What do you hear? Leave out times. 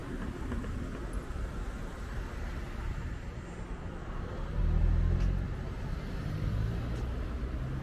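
City street traffic: cars running and passing along a busy avenue.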